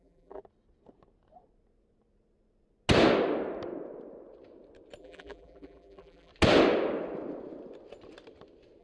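Two rifle shots about three and a half seconds apart, each with a long echo fading out through the woods.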